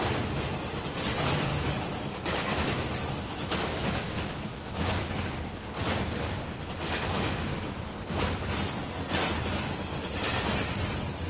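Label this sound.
freight train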